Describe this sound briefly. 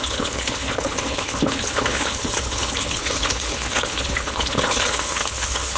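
Snakehead fish pieces deep-frying in hot oil.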